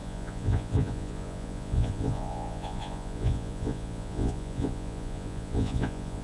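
Irregular light clicks and low knocks, about one or two a second, from a hand-worked magnet lever nudging a fidget spinner on a wooden board to keep it turning, over a steady low hum.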